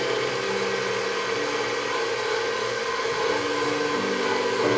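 KitchenAid Professional HD stand mixer running steadily at low speed, its dough hook kneading steamed glutinous rice into mochi.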